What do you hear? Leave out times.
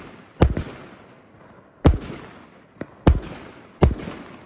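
A 200-gram consumer fireworks cake firing its shots.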